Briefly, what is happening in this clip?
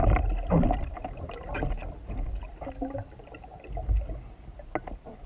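Underwater noise picked up through a waterproof camera housing on a speargun: irregular muffled thuds, knocks and sharp clicks as the gun and camera are moved and handled in the water, over a faint water hiss.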